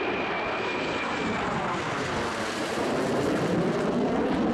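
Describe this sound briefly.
Blue Angels F/A-18 Super Hornet jets passing overhead in formation.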